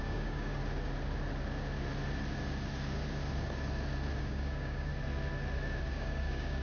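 Helicopter in flight, heard inside the cockpit: a steady, loud rotor and engine drone with a thin, steady high whine over it.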